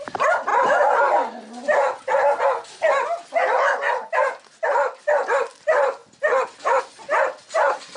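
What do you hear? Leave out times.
A pack of Basset Fauve de Bretagne hounds barking in their kennel runs, excited at feeding time. After a few scattered sounds and a brief pause.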